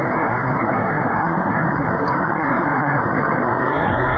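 Steady roadside traffic noise with no single engine standing out. A higher hiss starts building near the end as a vehicle approaches.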